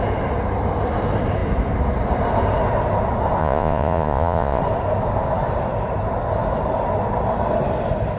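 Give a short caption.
Freight train wagons rolling past close by at speed: a loud, steady noise of steel wheels running on the rails.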